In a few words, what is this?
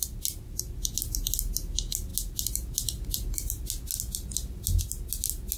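fingernail tapping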